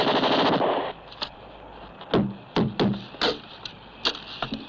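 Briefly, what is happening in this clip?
Two long bursts of submachine-gun fire.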